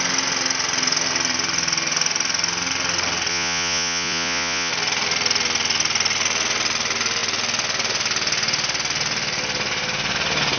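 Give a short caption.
Walk-behind rotary lawn mower's small engine running steadily while cutting grass, fed by a fuel-vapor system rather than a normal carburettor. Its pitch shifts slightly with the load.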